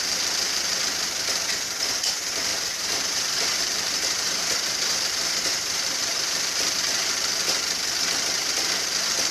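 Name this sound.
car engine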